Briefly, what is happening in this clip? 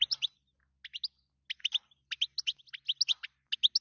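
European goldfinch twittering: rapid high chirps in short clusters, following one another almost without pause.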